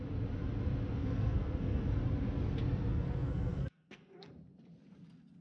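New Holland tractor engine running steadily under load, heard from inside the cab as a dense low drone while the tractor drives across a field. About three and a half seconds in it cuts off suddenly, leaving a much quieter stretch with a few light clicks and knocks.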